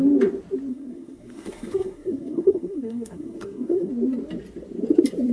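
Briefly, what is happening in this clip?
White dove cooing: a long run of low coos, one after another, rising and falling in pitch.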